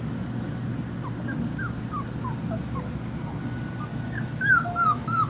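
Labradoodle puppies whimpering: a string of short, high whines that each fall in pitch, then a louder run of four or five near the end.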